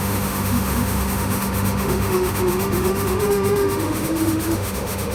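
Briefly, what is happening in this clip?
Coloured pencil rubbing across paper in repeated shading strokes, a dry scratchy rasp.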